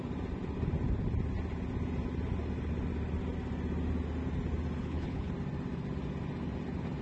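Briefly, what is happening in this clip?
Steady low drone of heavy diesel plant machinery running.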